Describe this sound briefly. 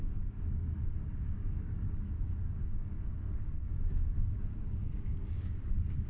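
Scania OmniLink CK270UB city bus running along the road, heard from inside the passenger cabin: a steady diesel engine and drive rumble.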